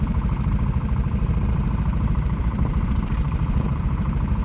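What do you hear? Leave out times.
Rental kart's four-stroke engine idling steadily, heard from the kart's onboard camera, with no revving.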